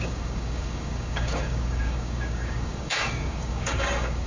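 A few sharp metallic clicks, the loudest about three seconds in, from small steel pins being handled. A steady low hum runs underneath.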